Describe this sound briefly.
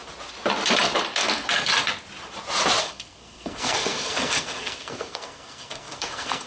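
Loose, unbagged small metal hardware (bolts and washers) clinking and rattling inside a cardboard box as hands rummage through it, with cardboard rustling, in several separate bursts.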